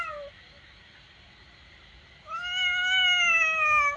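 A house cat meowing twice: a short meow at the start, then a long, drawn-out meow beginning about two and a half seconds in.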